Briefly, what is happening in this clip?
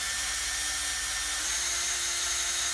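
Cordless drill spinning a bit down the centre of a broken stud: a steady motor whine over a cutting hiss.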